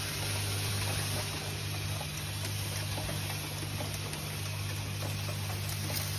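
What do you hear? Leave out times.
Automatic hinge assembly machine running: a steady electric hum under a constant hiss and whir of the machinery, with faint light clicks.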